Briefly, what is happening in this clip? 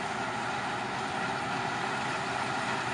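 A Claas Lexion combine harvester running steadily as it cuts winter barley, its engine and threshing machinery humming. It grows steadily louder as it comes closer.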